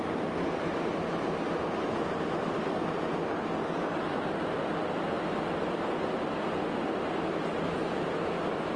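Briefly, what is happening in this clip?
Steady, loud running noise inside an MR-73 metro car travelling through a tunnel on its rubber tyres.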